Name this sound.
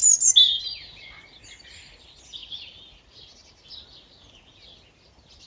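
songbird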